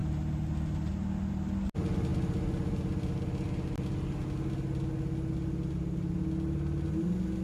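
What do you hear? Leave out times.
Old Chevy C10 pickup's engine and road noise inside the cab while cruising on the interstate, in pieces joined by sudden cuts.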